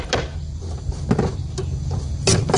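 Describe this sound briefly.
Kitchen knife chopping vegetables on a plastic cutting board.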